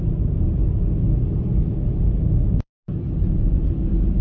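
Steady low rumble of a van's engine and road noise inside the cab while driving along. The sound cuts out completely for a moment just past halfway, then carries on unchanged.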